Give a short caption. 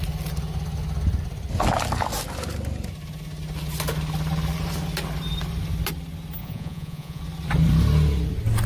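A car's engine runs low and steady as its tyre rolls over small objects.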